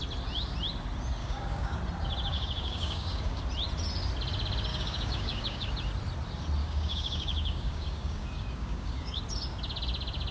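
Songbirds singing outdoors: a bird repeats a fast, even trill in about five bouts, some ending in sweeping notes, with scattered chirps between them, over a steady low rumble.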